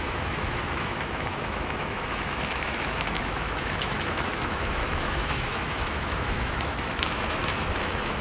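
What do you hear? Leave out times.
Steady hiss of rain falling, with faint scattered ticks.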